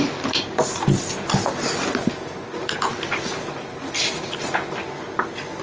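Scattered small clicks, taps and brief rustles of someone handling things at a computer, over a faint, quiet room background.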